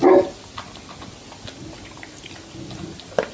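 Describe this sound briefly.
A Great Pyrenees puppy eating dry kibble from a stainless steel bowl in a stand.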